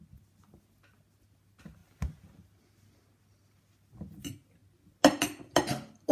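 A light knock about two seconds in, then a woman gagging in disgust at a mouthful of gelatin fish loaf: several short, harsh bursts near the end.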